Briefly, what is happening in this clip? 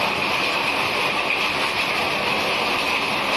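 Heavy rain pouring down in strong wind: a steady, even rush of noise.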